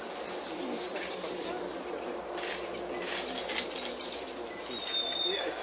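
High-pitched calls of small monkeys, golden lion tamarins and marmosets. Sharp chirps sweep downward several times, mixed with a few thin whistles, each held on one pitch for about half a second.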